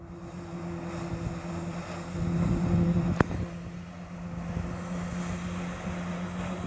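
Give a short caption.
Jet ski engine running under load, pumping water up the hose to a FlyHero board's jets.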